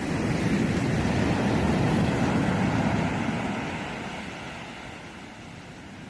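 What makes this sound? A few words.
ocean waves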